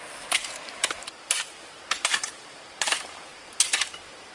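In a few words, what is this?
chopping tool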